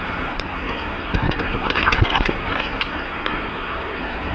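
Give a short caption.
Shallow stream water rushing steadily.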